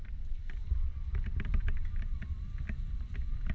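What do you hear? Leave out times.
Electric mountain bike ridden along a singletrail: a steady low rumble of wind on the microphone and rolling tyres, with frequent knocks and rattles from the bike over rough ground.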